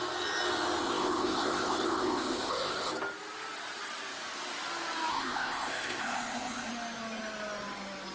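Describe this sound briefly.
A 9-inch angle grinder with a metal cutting disc cuts through a steel RSJ beam, a loud, harsh grinding.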